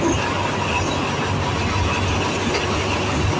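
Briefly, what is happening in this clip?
Alsthom diesel-electric locomotive running slowly with a steady engine drone. Its wheels click over rail joints and points.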